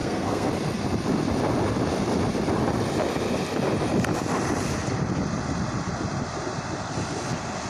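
Erkunt tractor's diesel engine running under load as it pulls a tillage implement through stubble soil, with wind buffeting the microphone.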